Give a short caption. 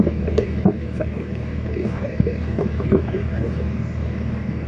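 Wet clay slapped and pressed by hand into a wooden brick mould, heard as scattered short thuds and knocks, over a steady low mechanical drone.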